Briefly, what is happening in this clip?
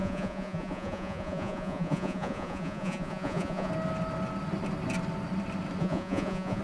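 JR East 719 series electric multiple unit running on the line: a steady rumble of wheels and running gear, with faint whining tones that creep slowly upward in pitch.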